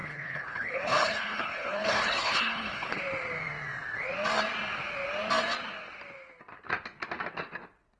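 Electric mitre saw running and cross-cutting thin wooden strips, its motor pitch dropping under load and recovering with each cut, with a sharp crack as the blade goes through. The motor winds down about six and a half seconds in, followed by a few light clicks and knocks.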